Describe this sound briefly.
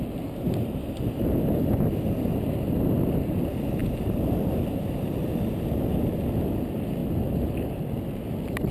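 Mountain bike being ridden along a trail, heard from a GoPro on the bike or rider.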